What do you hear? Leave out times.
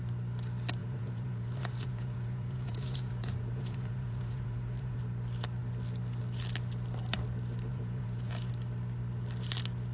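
Horsfield's tortoise biting and tearing a hand-held leafy green.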